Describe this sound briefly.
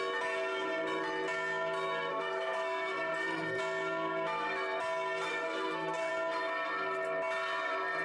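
Several bronze church bells swinging and ringing together in a continuous peal, heard close up inside the bell chamber. Many clapper strokes overlap with the bells' long ringing tones. The bells are swung by motor-driven chain wheels.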